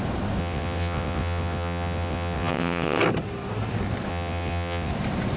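Steady engine and tyre noise heard inside a car driving on a snow-covered road in blizzard winds. A short, loud rush lasting about half a second comes about two and a half seconds in.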